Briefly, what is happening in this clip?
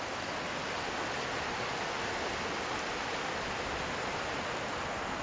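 River rapids: shallow water rushing steadily over rocks.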